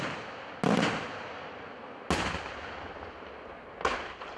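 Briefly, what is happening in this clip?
Daytime aerial fireworks.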